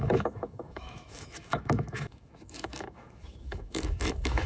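Large kitchen knife slicing through the rind of a whole watermelon on a wooden cutting board: rubbing and scraping as the blade works through, broken by a few sharp snaps.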